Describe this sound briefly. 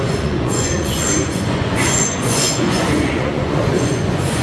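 Subway train rolling in on the curved station track, its steel wheels squealing against the rails in high shrill bursts over a steady rumble.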